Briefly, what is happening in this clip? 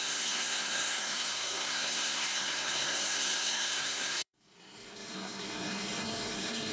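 Automatic wood lathe turning wooden blanks: a steady, loud hiss of the cutter shaving the spinning wood, over a high steady machine whine.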